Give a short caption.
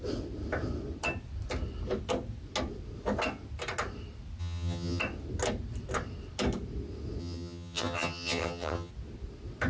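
Adjustable wrench turning the throttle-cable clamp nut at a Kohler Magnum 18 engine's carburetor.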